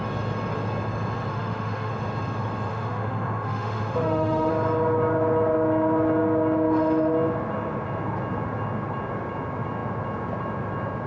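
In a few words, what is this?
train horn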